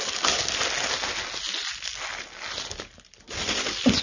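Plastic wrapping crinkling as an item is pulled out of it, with a short lull about three seconds in, then more crinkling and a low bump or two near the end.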